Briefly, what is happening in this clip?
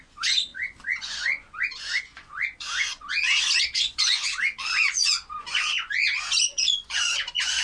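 Lovebird chicks giving rapid, squeaky begging calls, almost without a break, while being hand-fed formula from a syringe.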